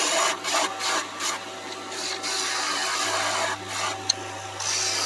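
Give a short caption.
Wood lathe running with a steady motor hum while a skew chisel cuts a spinning pen blank, giving a continuous shaving and hissing scrape.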